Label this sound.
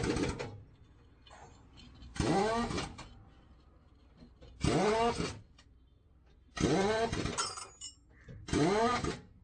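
power tool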